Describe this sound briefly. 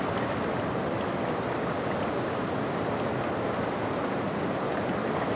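Fast-flowing stream water rushing over rocks and around tree roots: a steady rush, with a few brief brighter splashes now and then.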